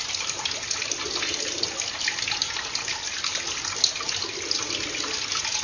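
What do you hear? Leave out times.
Water from a small homemade stone waterfall trickling over rocks and splashing into a shallow pool: a steady, hissy splashing with many small drips.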